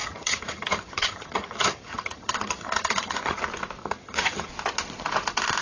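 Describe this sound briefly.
Hard plastic shell of a vintage Kenner M.A.S.K. Switchblade toy being handled and carefully unhooked apart, giving irregular small plastic clicks and creaks.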